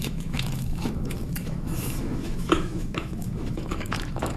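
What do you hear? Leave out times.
Close-miked biting and chewing of chocolate desserts and tiramisu, with many irregular sharp crunches and crackles.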